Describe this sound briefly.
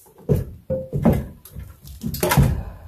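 Handling noise as a Ridgid 1/3 hp submersible sump pump is lowered by its metal handle into the sump pit.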